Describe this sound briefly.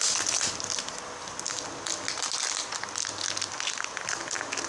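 Plastic packet wrapper being crinkled by hand, in irregular crackling bursts with short pauses between them.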